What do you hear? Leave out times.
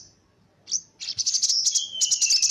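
Caged sogon sunbird singing loudly in long phrases of high, rapid trills and quick descending notes, with short pauses between phrases.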